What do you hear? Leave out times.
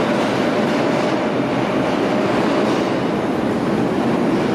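R142A subway train running through the station on the center track without stopping.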